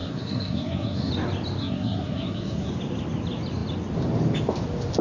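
Small birds chirping over a steady outdoor background hum. Near the end come a couple of sharp clicks, the first of a series of high-heel footsteps on concrete.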